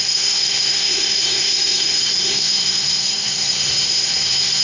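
Align T-Rex 450 Pro electric RC helicopter in flight: a steady high-pitched whine from its motor and drive, over the hum of the spinning rotor blades.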